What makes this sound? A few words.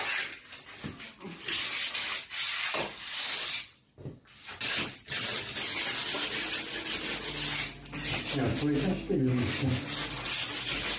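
sanding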